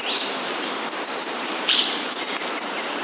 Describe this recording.
Ambience of the jungle in Misiones during the day. I´m on a path near Salto Horacio, in the sorroundings of Parque Provincial Saltos del Moconá.